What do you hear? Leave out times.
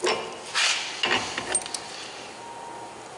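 Steel cones, adapters and a brake rotor clanking and scraping as they are slid onto the arbor of a Hunter brake lathe. A dozen or so sharp metal knocks and clinks come scattered through, with short scraping runs between them.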